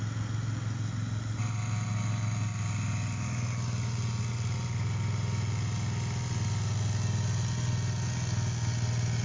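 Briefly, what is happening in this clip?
Small engines running steadily: the spray bowser's petrol pump engine and the towing quad bike.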